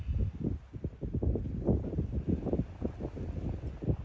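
Wind buffeting the microphone: an uneven, fairly loud rumble broken by many short low thumps.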